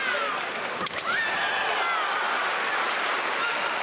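Drawn-out, high-pitched kiai shouts from kendo fencers: one long cry falling in pitch, a sharp crack about a second in, then a second long cry falling away.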